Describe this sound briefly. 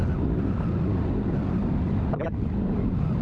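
Sport motorcycle engine heard from the rider's seat, mixed with road noise while riding slowly through traffic.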